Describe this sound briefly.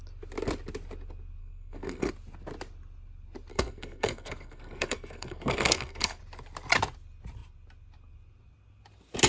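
Plastic VHS clamshell cases knocking and clicking against each other as they are picked up, shifted and set down: a long string of irregular taps and clacks.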